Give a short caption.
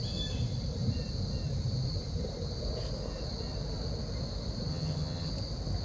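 Woodland ambience: a steady high insect chorus of crickets over a low steady rumble, with a few faint bird calls.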